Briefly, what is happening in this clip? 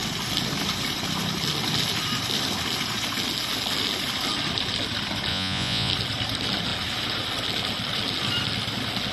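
Water running and gurgling steadily, with small splashes.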